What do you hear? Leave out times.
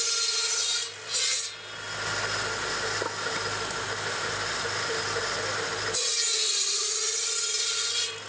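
Buzz saw driven by a Farmall Cub tractor's four-cylinder engine: the spinning blade hums steadily over the idling engine.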